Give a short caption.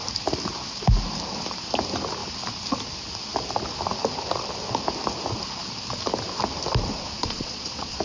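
Heavy rain: a faint steady hiss with scattered ticks of drops pattering.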